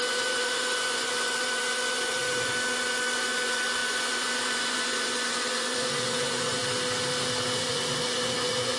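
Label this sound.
CNC router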